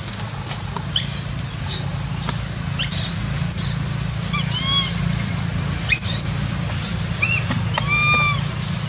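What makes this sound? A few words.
monkey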